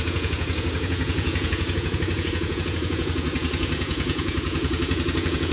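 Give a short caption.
An engine or motor running steadily, its speed unchanging throughout.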